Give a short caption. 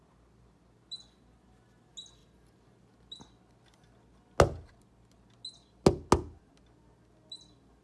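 A baby squirrel squeaking.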